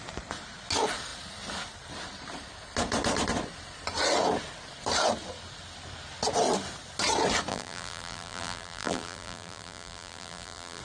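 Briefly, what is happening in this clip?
A spatula stirring and scraping spice-coated chicken around a large metal kadai in irregular strokes, over a faint sizzle from the pan.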